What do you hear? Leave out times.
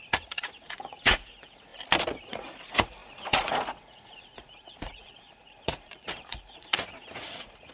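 Chickens clucking, with many sharp, irregular knocks and clicks over a steady high hiss.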